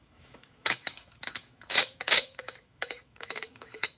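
Sharp, irregular metallic clinks and taps from the steel parts of a coin ring centre hole punch being handled and set on a steel bench block, each with a short ring; the loudest come about two seconds in.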